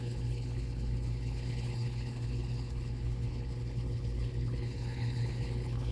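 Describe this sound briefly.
A machine running steadily with a low, even hum whose pitch doesn't change.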